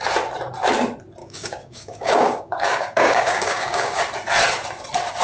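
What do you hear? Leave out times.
Cardboard mouse box being handled and opened.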